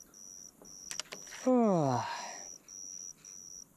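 Insect chirping, a steady high-pitched pulse repeating a couple of times a second. A few sharp clicks come just after a second in, then a man sighs, the sigh falling in pitch, loudest of all.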